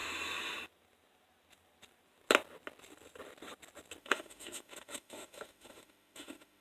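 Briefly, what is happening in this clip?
Hand colouring and handling noise.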